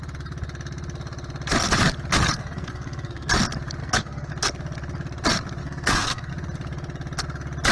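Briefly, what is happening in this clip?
Outrigger boat's engine running steadily under way, with water rushing past.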